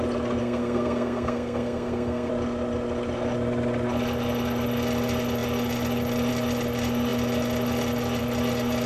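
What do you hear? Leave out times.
Benchtop drill press running with a steady motor hum while a bit drills slowly through a stainless steel low-profile gas block into an AR-15 barrel, lubricated with cutting oil.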